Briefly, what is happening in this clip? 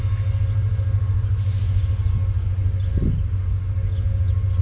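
CSR SDA3 (U20) diesel-electric locomotive approaching at the head of a freight train: a steady low engine rumble that slowly grows louder, with faint steady tones above it.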